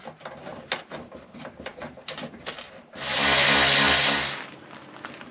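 Cordless electric ratchet running for about a second and a half, driving a bolt home into the steel frame of a storage box. Small clicks and knocks of metal being handled come before and after it.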